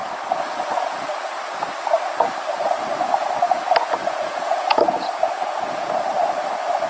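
Underwater ambience of shallow sea water recorded by a submerged camera: a steady muffled hiss with a few sharp clicks, the loudest about four and a half seconds in.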